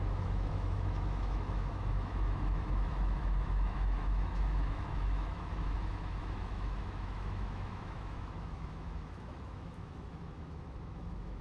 Dekerta, Kraków, Poland - (755 UNI) Construction site closing in
Construction mentioned in (704 UNI) as distant, is now closing in. A huge machine that seems to act like a tremendous hammer is banging closer and closer to my window and it can't be much closer (I suppose).
Recorded with UNI mics of Tascam DR100 MK3.